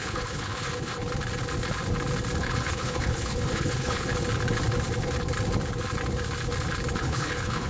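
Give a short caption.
Steady storm wind and rain noise heard from inside a vehicle, a deep rumble under a broad hiss, with a steady hum running through it.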